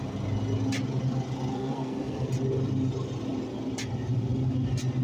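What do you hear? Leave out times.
A steady low mechanical hum, like a motor running, with a few short sharp ticks scattered through it.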